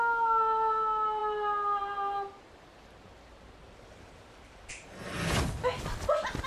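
A woman's voice holds a long drawn-out cry of 'No-o!' (不要啊), its pitch sliding slowly down, and it ends about two and a half seconds in. After a stretch of faint hiss, a sharp click near the end is followed by noisy rustling and short wavering vocal sounds.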